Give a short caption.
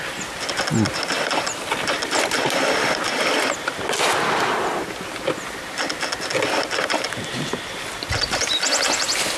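An African elephant feeding on dry branches at close range: twigs crackle and snap in repeated clusters as it strips and chews them.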